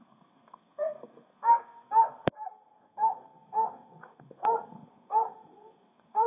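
Border Collie barking over and over, about nine short, evenly spaced barks, with one sharp click in the middle.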